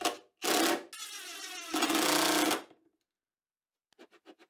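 Cordless impact driver driving a screw into plywood in short bursts, with a quieter motor whir between them; the longest, loudest burst comes about two seconds in, then it stops. Faint rapid ticking starts near the end.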